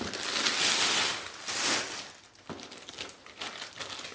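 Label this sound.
plastic bag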